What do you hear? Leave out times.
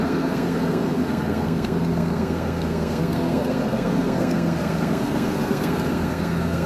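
John Deere 445 garden tractor running with its 60-inch mower deck engaged, cutting wet grass. A steady engine drone.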